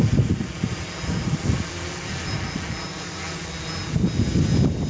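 Strong wind buffeting the microphone in gusts over the steady whir of a DJI F450 quadcopter's motors and propellers, with a thin high whine throughout. The gusts are heaviest at the start and again about four seconds in, easing in between.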